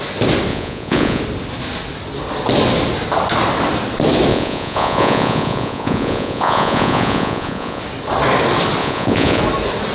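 Ten-pin bowling alley: a series of sharp thuds and crashes from balls landing on the lanes and pins being hit on several lanes, each ringing on in the big hall, the loudest about three and a half seconds in, over a steady background din.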